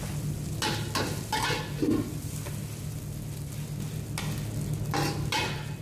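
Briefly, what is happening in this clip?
A long-handled steel spatula scraping and clanking against a steel wok in quick strokes as fried rice sizzles. A steady low hum runs underneath.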